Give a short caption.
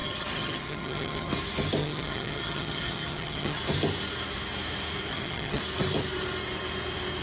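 Twin-spindle multi-drill head of a DrillMate bolt cross-drilling machine running with a steady hum while drilling safety-wire holes through bolt heads.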